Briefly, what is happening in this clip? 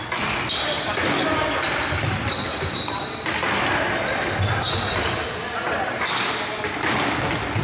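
Indoor hockey play in an echoing sports hall.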